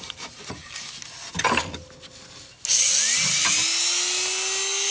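Handheld rotary tool switched on about three seconds in: a whine that rises as the motor spins up, then runs at a steady pitch. Before that come faint clicks of handling the tool's collet.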